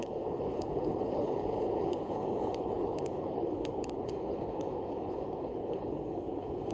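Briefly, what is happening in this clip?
Homemade waste-oil burner's electric blower forcing air through the burner pipe into a bucket fire of cardboard and pine.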